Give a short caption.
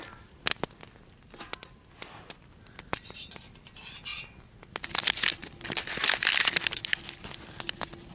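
Campfire crackling while sausage fries over it.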